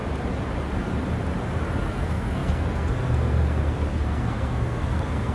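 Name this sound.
outdoor ambience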